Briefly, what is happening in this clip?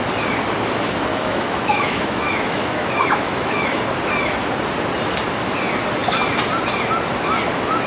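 Forest ambience of several birds calling over a steady hiss and a high steady hum. One bird gives short chirps over and over.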